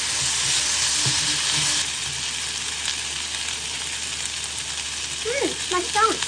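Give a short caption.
Marinated pork belly sizzling as it is stir-fried with tongs in a stainless steel wok, with jeyuk seasoning sauce added.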